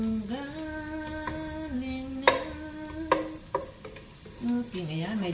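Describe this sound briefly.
Wooden spoon stirring and scraping chopped garlic as it sizzles in a little hot oil in a nonstick pot, with frequent light knocks against the pot.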